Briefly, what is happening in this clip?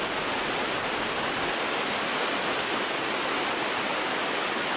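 Water of a small mountain stream rushing and splashing over rocks and little cascades: a steady, even rush.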